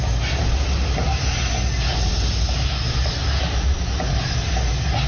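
Mirage volcano show erupting: a loud, steady low rumble with hissing, swelling briefly several times as gas fireballs burst up.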